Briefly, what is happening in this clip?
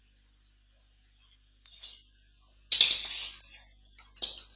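Computer keyboard typing: a few faint scattered keystrokes.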